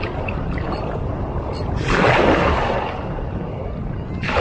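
Small waves washing against the rocks of a groyne: two surges of water, about one and a half seconds in and again near the end, over a steady wash of water and wind.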